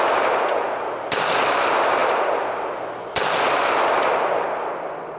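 Roberts Defense 1911 pistol fired twice, about two seconds apart, each sharp shot followed by a long rolling echo that fades away; the echo of a shot fired just before is still dying out at the start.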